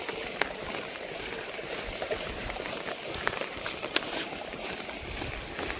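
Light rain falling: a soft, steady hiss with a few scattered sharp ticks, about half a second in and again around three and a half and four and a half seconds in.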